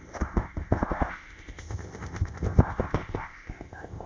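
Paintball markers firing rapid strings of shots, in several quick bursts with a lull in the middle.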